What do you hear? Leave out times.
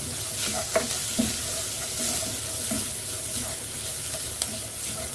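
Onion, crushed coconut and green chillies sizzling in hot oil in a nonstick pot while a spatula stirs and scrapes them around.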